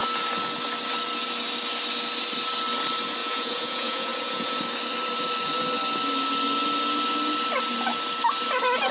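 Small electric air pump running with a steady whine and hiss. About eight seconds in, a hand rubbing on the inflated vinyl air bed squeaks a few times.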